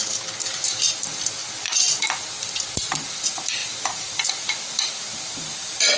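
Dry chana dal (split chickpeas) pattering into an aluminium pressure cooker as a wooden spoon scrapes it out of a glass bowl, giving many scattered small clicks and rattles. A sharp knock comes about two and a half seconds in, and a louder clatter near the end.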